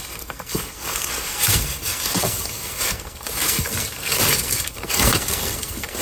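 Rummaging by hand through bagged trash: plastic and bubble wrap crinkling, with several knocks and thumps from items being moved, the heaviest ones near the end.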